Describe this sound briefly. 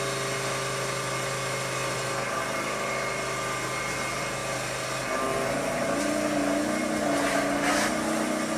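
A steady pump hum from the biodiesel processor circulating warm oil, with a few clicks.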